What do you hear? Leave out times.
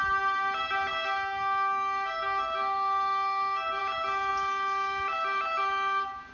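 Fire engine's two-tone siren drawing near and growing louder.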